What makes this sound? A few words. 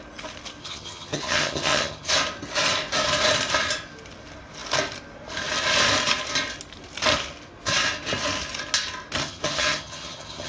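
rustling sheet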